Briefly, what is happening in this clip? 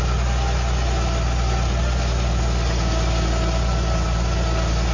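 Six-cylinder engine of a 1948 Bedford truck running as the truck drives along, heard loud from inside the cab.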